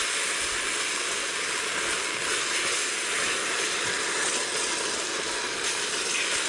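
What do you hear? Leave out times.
Chicken broth poured from a carton into a pot of hot butter-and-flour roux, sizzling with a steady hiss as it steams.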